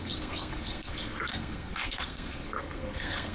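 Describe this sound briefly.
Outdoor ambience of birds chirping in quick runs of short repeated notes over a steady high insect drone, with a few sharp clicks.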